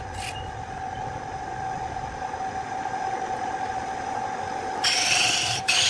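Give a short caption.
Wood lathe turning a wooden blank while a hand-held turning tool cuts it.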